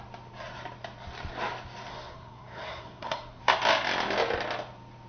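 Wide metal spatula scraping along the bottom of a metal baking pan as it works under a roasted butternut squash to lift it: a few short scrapes, then a longer, louder scrape about three and a half seconds in.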